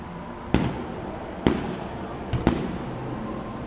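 Aerial fireworks shells bursting: four sharp bangs, the last two in quick succession, each with a short trailing rumble.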